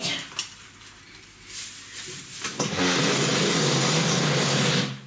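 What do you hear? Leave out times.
Tinsel garland being handled.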